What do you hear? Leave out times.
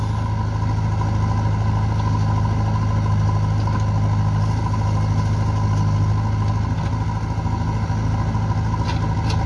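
JCB backhoe loader's diesel engine running steadily while digging and loading soil.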